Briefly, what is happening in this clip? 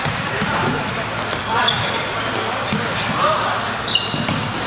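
Indoor volleyball rally: repeated sharp smacks of the ball being struck and hitting the floor, among players' indistinct shouts and chatter, echoing in a large gym.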